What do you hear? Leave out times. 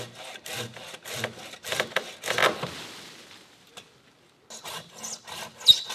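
Branches and twigs of a fallen beech tree cracking and snapping, with leaves rustling, as someone climbs about in its crown. The crackling is irregular.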